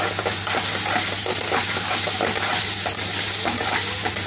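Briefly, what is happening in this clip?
Metal spoon stirring and scraping chicken pieces round an aluminium frying pan over a gas flame, with oil sizzling.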